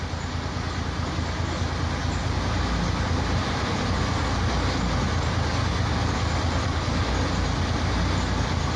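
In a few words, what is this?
diesel engine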